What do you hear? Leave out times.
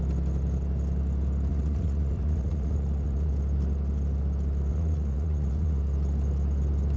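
Light propeller aircraft's piston engine running at low power, heard from inside the cabin during the landing rollout and taxi.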